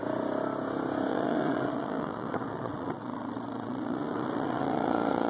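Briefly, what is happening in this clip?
A small vehicle's motor running as it drives over a rough dirt trail, its pitch rising and falling with speed.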